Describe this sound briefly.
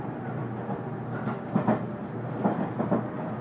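Running noise inside the passenger cabin of a JR 373 series electric multiple unit on the move. A steady rumble is broken by irregular clicks of the wheels over rail joints.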